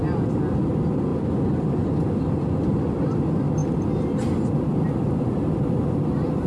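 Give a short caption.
Steady roar of an Airbus A320 heard from inside the passenger cabin: engine noise and airflow in flight, even and unchanging throughout.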